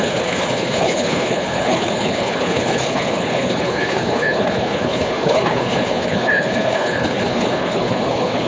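Loud, steady mechanical rumble and clatter, with a couple of brief high squeals about midway and again near the end.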